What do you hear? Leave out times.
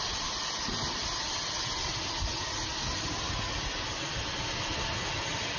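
Steady hiss of escaping steam from a standing steam tank locomotive, swelling slightly over time.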